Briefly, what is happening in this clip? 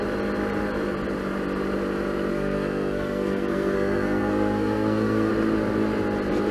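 Motor scooter engine running under way, its pitch rising and falling gently with the throttle.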